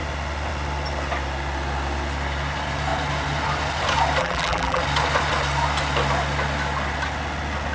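Komatsu PC40-7 mini excavator's diesel engine running steadily. From about three and a half seconds in, for several seconds, a quick run of sharp clatters of crushed stone is loudest over it.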